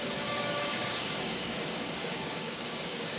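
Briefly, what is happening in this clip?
Wood-Mizer LT15 band sawmill running, its band blade cutting steadily through a box elder burl log with an even, unbroken hiss.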